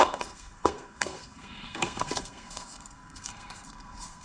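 Paper and cardboard packaging being handled: scattered soft rustles and light knocks as a paper quick start guide is lifted out of a cardboard box, with a louder one right at the start.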